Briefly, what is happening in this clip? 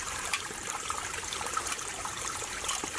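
Water of a small spring-fed stream trickling steadily.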